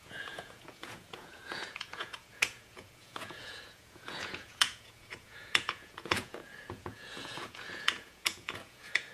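Irregular clicks, taps and short scrapes from the plastic housing and metal parts of a Stihl MS 250C chainsaw being handled, as the screws holding the engine in its frame are snugged down.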